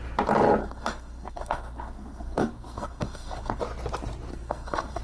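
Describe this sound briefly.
A cardboard shipping box and an inner paper carton being opened by hand: several sharp clicks and knocks.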